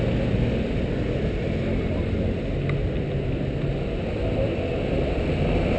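Street traffic: cars and motor scooters driving by, then a city bus passes close, its engine growing louder about five and a half seconds in.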